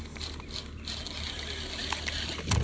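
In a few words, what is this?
trolling motor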